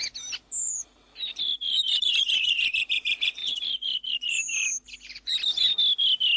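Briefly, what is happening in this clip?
Redwing thrushes calling and singing: fast, near-continuous high chirps and twitters with repeated falling runs of notes. It is a hunting lure call made by layering three redwing recordings together.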